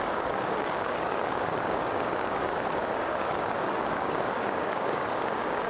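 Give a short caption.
Electric RC plane (FPV Raptor 1600mm) heard from its onboard camera in flight: a steady rush of airflow and propeller noise with a thin, high motor whine on top.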